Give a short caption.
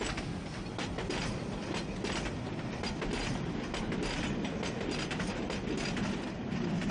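Narrow-gauge passenger carriages rolling past close by, their wheels clacking over the rail joints in a quick, irregular series over a low rumble.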